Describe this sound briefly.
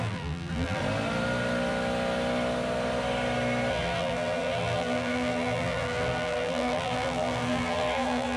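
Gas backpack leaf blower engine.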